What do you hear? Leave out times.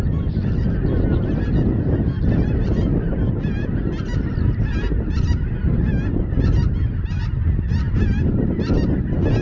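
A large flock of migrating geese honking continuously overhead, with many calls overlapping into a steady clamour.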